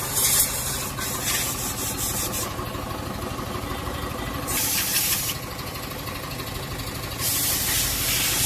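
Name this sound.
compressed air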